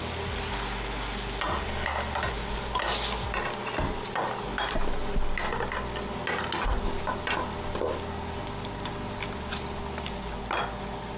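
Goat meat and sauce sizzling in a pan while a utensil stirs it, with irregular sharp clinks and scrapes of the utensil against the pan.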